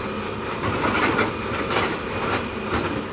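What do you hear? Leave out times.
Excavator-mounted hydraulic rock breaker hammering stone in bursts of rapid blows, over a continuous mechanical clatter.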